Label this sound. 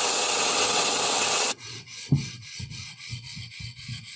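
abrasive stone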